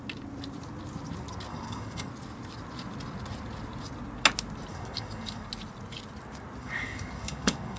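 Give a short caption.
Light metallic clicks and clinks, irregularly spaced, of a steel bolt and a socket on an extension being handled and set onto a motorcycle's front sprocket as the new sprocket bolt is fitted.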